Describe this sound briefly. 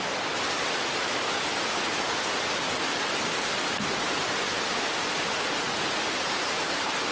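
Steady rain falling through a forest, an even hiss of drops on leaves and ground, with a few sharper single drop ticks scattered through.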